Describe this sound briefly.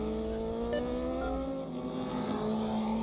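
Motorcycle engine pulling under steady throttle, its pitch climbing slowly as the bike gathers speed, over low road and wind rumble.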